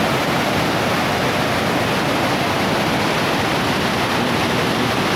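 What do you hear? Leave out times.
Fast-flowing floodwater rushing through a village street, a loud, steady roar of churning water.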